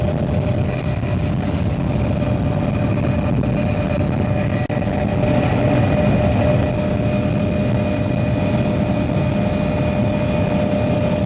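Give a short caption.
Helicopter engine and rotor noise heard from inside the cabin in flight: a steady, loud rumble with a steady whine on top.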